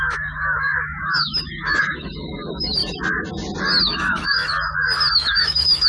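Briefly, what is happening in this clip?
Birds giving harsh, repeated alarm calls with higher chirps mixed in: the commotion that a crested serpent eagle stirs up among other birds. A low steady hum runs underneath.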